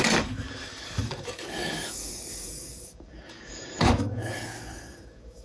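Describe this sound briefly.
Metal motor stator parts being handled on a workbench.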